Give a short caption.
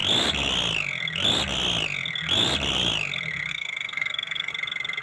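Whistling exhaust pipe on a running engine: the whistle swoops up and down in pitch with about six quick throttle blips.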